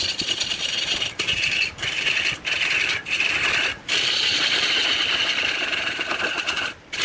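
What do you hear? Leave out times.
Turning tool cutting into spinning wood on a lathe: a continuous scraping hiss that stops and starts in many short breaks.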